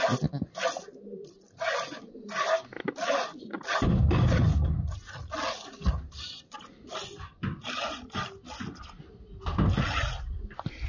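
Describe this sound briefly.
Goat being milked by hand into a metal bowl.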